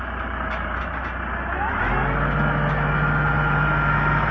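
Ford farm tractor's diesel engine running as the tractor drives along a gravel drive. About two seconds in, the engine note steps up and it grows gradually louder as the tractor comes closer.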